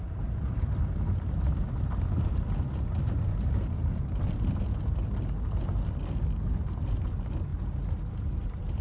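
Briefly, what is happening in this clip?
Car driving slowly on a rough gravel road, heard from inside the cabin.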